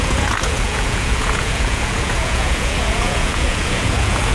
Ventspils, Latvia, at central fountain
Big "sea boat" type fountain with kids playing in it.
13 July 2021, ~21:00